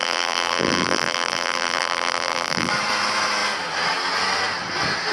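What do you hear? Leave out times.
Suzuki Jimny engine running steadily under load as the 4x4 pulls on a land anchor line, with a few light knocks.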